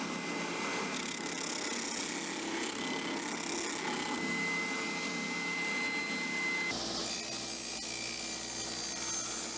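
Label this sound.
power tool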